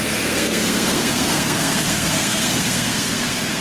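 A low engine rumble from a distant motor vehicle that swells about a second in and then fades away, as the vehicle passes by.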